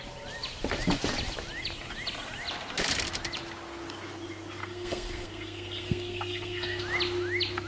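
Small birds chirping in short rising calls, with a few knocks and thuds, the sharpest about three seconds in. Just after that knock a low steady hum sets in and holds.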